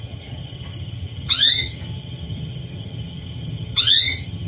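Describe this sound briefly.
Female domestic canary giving its breeding call.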